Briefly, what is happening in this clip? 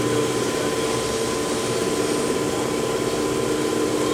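Electric potter's wheel running at a steady speed, a continuous motor hum.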